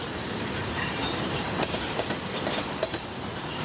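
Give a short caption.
Loaded ethanol tank cars rolling over a grade crossing, with a steady low rumble and clatter of wheels on rail.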